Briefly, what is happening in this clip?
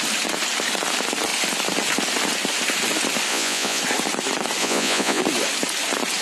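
Heavy rain falling steadily, thick with the close patter of individual drops.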